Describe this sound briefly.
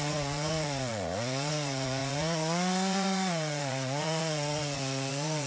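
Stihl MS 231 two-stroke chainsaw cutting through spruce under load, its engine pitch wavering up and down as the chain bites into the wood.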